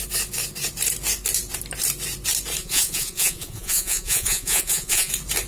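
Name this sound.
spice mill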